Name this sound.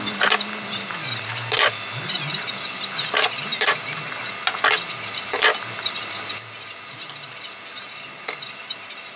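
objects handled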